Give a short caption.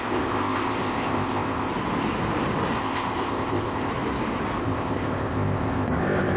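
A train rolling through the station's pointwork: a steady rumble of wheels on rails with faint clicks over the joints.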